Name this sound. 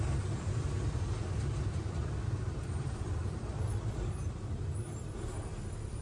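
truck engine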